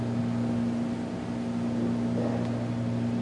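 Steady low room hum, an even drone with no clear knocks or clicks.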